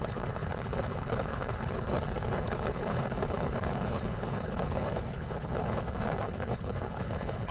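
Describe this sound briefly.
Steady low rumble of river cruise-ship engines mixed with wind noise on the microphone.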